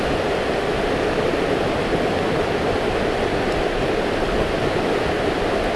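River rushing steadily, an even loud wash of running water from a small river in high spring flow.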